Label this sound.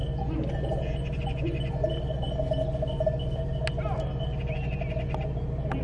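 sheep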